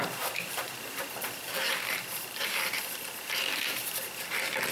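Hand screwdriver being handled and worked into a hole in a wooden workbench: scattered small clicks and short scraping rattles, a few of them louder.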